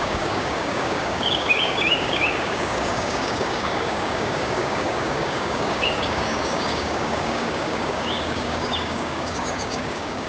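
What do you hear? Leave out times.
Forest ambience: a steady hiss with a few short bird chirps.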